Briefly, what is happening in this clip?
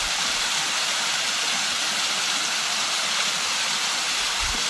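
A cascading mountain waterfall spilling down stepped rock, making a steady, even rush of water.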